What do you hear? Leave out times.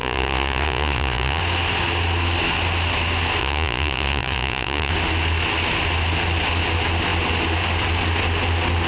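U.S. Navy LCAC air-cushion landing craft (LCAC-71) running at close range: its gas turbines, lift fans and ducted propellers make a loud, steady noise with a deep constant hum underneath, as it comes ashore on its air cushion.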